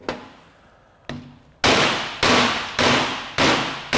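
Hammer striking the steel yoke of a Land Rover propshaft held in a vise, driving out a worn universal joint's bearing cap. Two light taps, then heavy, ringing blows at an even pace of a little under two a second.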